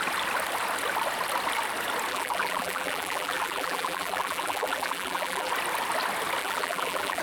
種瓜坑溪, 成功里Puli Township - Stream
Stream
Zoom H2n MS+XY
Puli Township, Nantou County, Taiwan, 20 April 2016, ~15:00